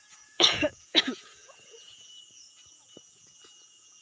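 A person coughing twice, two short harsh coughs about half a second apart.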